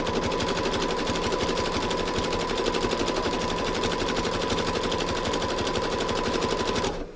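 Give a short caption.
Sewing machine stitching fast and steadily through a fabric-wrapped rope coil.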